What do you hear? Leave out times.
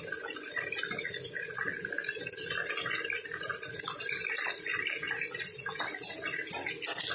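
Chicken pieces and potatoes simmering in their sauce in a pan, with a steady bubbling sizzle full of small pops. A couple of sharp clicks stand out.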